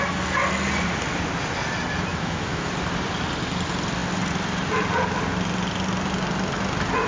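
Steady city street noise, a constant hum and hiss with no single clear source, and a few brief voices in the distance.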